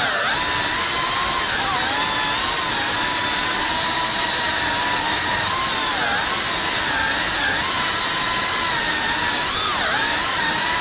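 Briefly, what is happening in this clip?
FPV quadcopter's brushless motors and propellers whining loud and continuously, the pitch wavering up and down with throttle and dropping in brief sharp dips.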